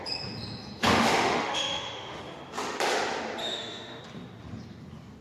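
A squash rally: the ball is hit hard against racket and walls, each strike echoing in the hall, with a loud hit about half a second in and another about two and a half seconds in. Short high squeaks of court shoes on the wooden floor come between the hits.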